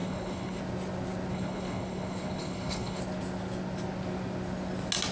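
Low steady hum, then a quick cluster of about four sharp light clicks a little after five seconds in and one faint tick near the end: small handling noises during food preparation.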